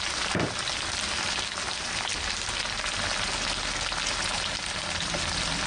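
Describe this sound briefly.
Chili-and-tomato sambal sizzling in oil in a frying pan, a steady crackle of fine pops as the sauce fries around pieces of pindang tongkol.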